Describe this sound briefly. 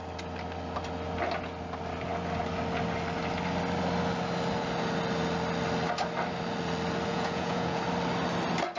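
Bobcat 331D compact excavator's Kubota V2203 four-cylinder diesel running under load with a steady high whine, over continuous crunching, cracking and scraping noises from the machine at work.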